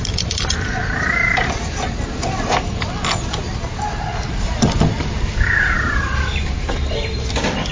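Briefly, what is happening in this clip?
Light metal clinks and taps as a flanged bearing housing and its bolts are handled and fitted onto a baler roller shaft.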